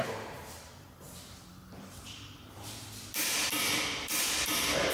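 Metal hand tools clicking and clinking on a coilover strut as its lock collar is tightened to torque. There is one sharp click about three seconds in, then several lighter clinks.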